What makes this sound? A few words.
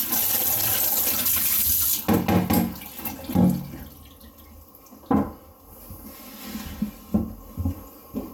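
water tap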